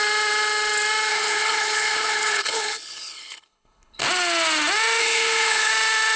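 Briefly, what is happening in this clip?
Cordless drill boring holes into brick, in two long steady runs with a short stop between them. Each run starts with a quick spin-up and the pitch sags slightly under load.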